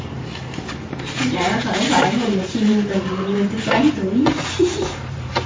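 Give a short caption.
A voice speaking faintly in the background over a steady low hum, with a couple of sharp clicks from string and leaves being handled.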